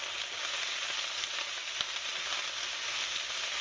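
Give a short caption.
Meat cutlets and green beans frying in hot pans, a cast-iron skillet and a stainless steel pan: a steady, dense sizzle with fine crackling.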